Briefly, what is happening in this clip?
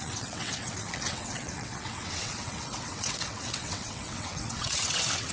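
Insects chirring high and thin, pulsing at an even quick rate, over a low rumble, with a few faint sharp clicks.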